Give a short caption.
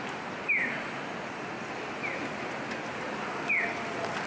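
Audible pedestrian crossing signal chirping.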